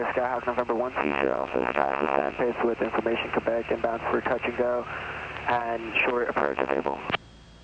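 Voices over a light aircraft's radio and intercom headset audio, thin and cut off in the treble, with the steady drone of the single piston engine underneath. Near the end the voices stop and the audio drops, leaving a faint steady tone.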